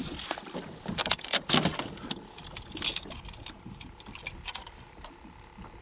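Knocks and rattles of a landing net and a trout being handled on a plastic kayak deck, busiest and loudest in the first half, about one and a half seconds in, then quieter scattered clicks.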